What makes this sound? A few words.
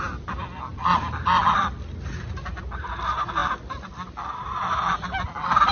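goose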